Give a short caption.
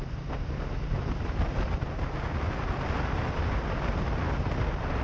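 Triumph Bonneville T120 parallel-twin engine running under way, with heavy wind rush on the microphone.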